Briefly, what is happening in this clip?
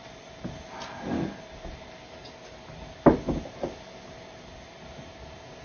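Handling noises at a wooden worktable while it is wiped with oil: a rag and a tin of wood oil being handled, with scattered sharp knocks and clicks.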